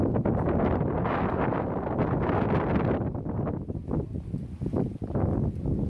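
Wind buffeting the microphone: a loud, gusting low rumble that rises and falls throughout.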